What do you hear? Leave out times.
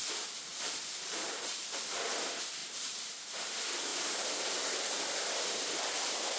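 Sped-up rug-cleaning work on a heavily soiled carpet.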